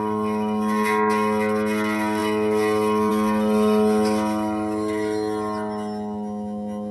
Recorded with ZOOM H1 near the strings while I makes a drone sound with the Ebow. Guitar is a Jazzmaster. No amplifier used.